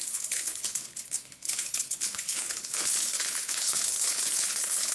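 Clear protective plastic film being peeled off a 32-inch monitor screen: a dense, fast crackling as the film lifts away, growing louder and fuller about three seconds in.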